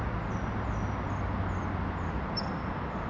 Heinz-Nixdorf-Ring, Paderborn, Deutschland - Hoepperteich ueber Wasser
My ministry
for you
says the place
is this:
There is a nest
in the middle of
everything
and you can come and go
as you like
as long as you
cry out
to me.